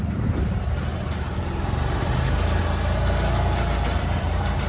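Small utility vehicle's engine running as it drives, heard from inside its open cab, getting a little louder about two seconds in. Light clicks and rattles sound over it.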